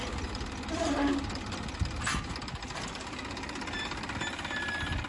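An engine running steadily, with one sharp click about two seconds in.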